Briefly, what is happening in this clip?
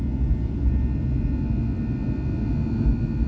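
Jet airliner on its takeoff roll, heard from inside the cabin: a loud, steady low rumble of the engines at takeoff thrust and the wheels on the runway.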